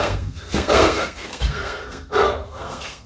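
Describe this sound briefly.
A man panting hard after a set of pull-ups.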